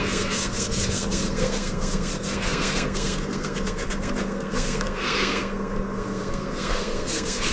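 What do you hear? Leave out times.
A cloth rubbing and wiping over the glass panels and metal came of a stained glass ceiling light shade in quick repeated strokes, scrubbing off built-up kitchen grime.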